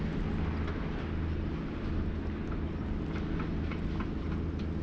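Steady low engine drone, with faint short ticks scattered above it.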